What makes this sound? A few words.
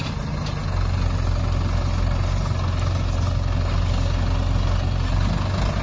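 tractor engine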